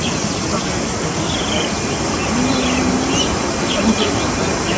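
Outdoor ambience: a steady background hiss with scattered short, high chirps throughout, and a brief low hum about halfway through.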